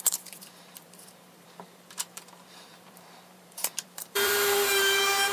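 Light taps and clicks of hands setting a router table fence. About four seconds in, a table-mounted router runs at full speed with a steady high whine for about a second and a half, then cuts off abruptly.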